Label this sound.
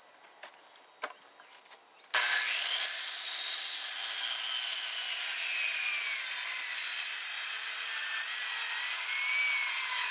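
power saw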